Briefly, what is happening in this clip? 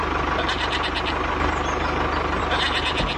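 Diesel tractor engine running steadily with a low, even beat.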